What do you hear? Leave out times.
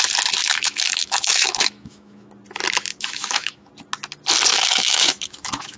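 Foil wrapper of a trading-card pack being torn open and crinkled by hand, in a run of crackling rustles with short pauses between them.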